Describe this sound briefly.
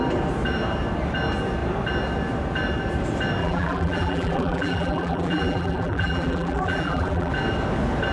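Diesel-electric freight locomotives running as they move slowly through a yard.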